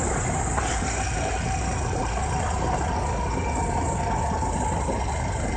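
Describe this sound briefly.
Bajaj Discover 150F motorcycle's single-cylinder four-stroke engine running steadily while riding, with wind and road noise on the phone's microphone.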